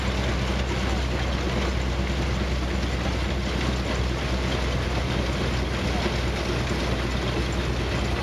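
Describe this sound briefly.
Threshing machine running steadily: a continuous low mechanical drone under the rushing of threshed straw being blown out of its pipe.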